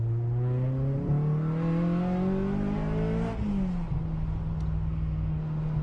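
2008 Honda Civic Si's four-cylinder engine, fitted with TSX camshafts and a catless header, heard from the cabin as the car accelerates in second gear. The engine note climbs steadily in pitch for about three and a half seconds, then drops sharply and settles into a steady drone.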